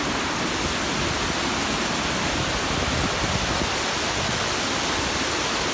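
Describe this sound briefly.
Waterfall and rocky mountain stream: loud, steady rush of white water pouring over rocks.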